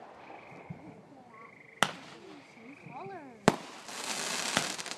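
Two aerial firework shells bursting with sharp bangs about a second and a half apart. The second is followed by about a second of dense crackling.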